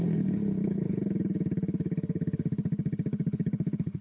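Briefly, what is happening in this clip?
Kawasaki Z125 Pro's single-cylinder four-stroke engine running through an iStunt aftermarket exhaust with its silencer insert fitted. It idles steadily.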